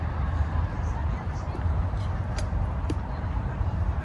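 Steady low outdoor background rumble, with a couple of faint clicks about two and a half and three seconds in.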